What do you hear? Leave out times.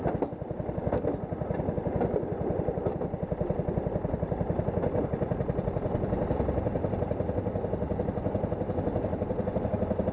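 Railroad speeder's small engine running steadily at cruising speed, its rapid even firing pulse carrying with the rumble of the wheels on the rails.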